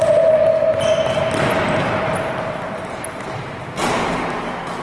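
Basketballs bouncing on a gym floor in a large echoing hall, with a steady held tone that fades out about three and a half seconds in and a sudden loud thump about four seconds in.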